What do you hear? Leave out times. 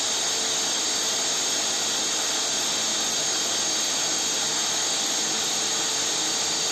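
Hydraulic rock drill on a rock-bolting rig's boom drilling a bolt hole into tunnel rock with water flushing: a loud, steady mechanical noise that does not let up.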